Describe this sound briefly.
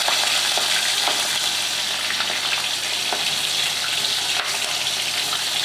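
Giant freshwater prawns (golda chingri) frying in hot mustard oil in a steel kadai.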